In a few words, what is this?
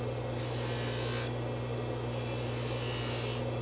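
polishing wheel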